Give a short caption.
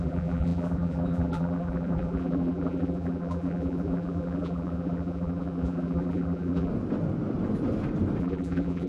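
Tram running along its track: a steady rumble of wheels on rails with scattered clicks over rail joints.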